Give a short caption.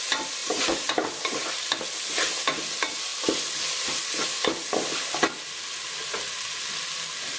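Sliced onions and green chilli frying in oil in an aluminium pressure cooker, sizzling steadily while a wooden spatula scrapes and stirs them against the metal base in repeated strokes.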